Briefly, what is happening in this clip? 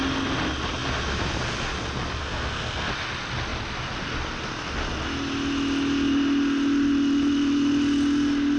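Motorbike engine running steadily at cruising speed, its hum holding one pitch for long stretches.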